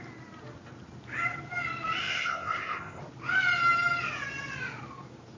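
A cat meowing: a faint call early on, then two long, loud drawn-out meows, each rising and then falling in pitch.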